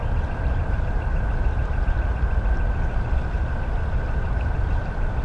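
Steady outdoor ambience beside a flowing creek: a low rumble and a soft hiss, with a faint thin whine held steady over it.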